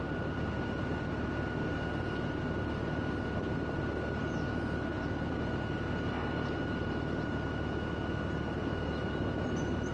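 A ro-ro ferry's onboard machinery heard from the deck: a steady low rumble with a constant high whine over it.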